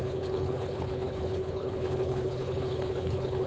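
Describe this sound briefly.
Pitts S-2B's six-cylinder Lycoming engine and propeller running steadily at low taxi power, heard from inside the cockpit, with a steady hum over the engine's low rumble.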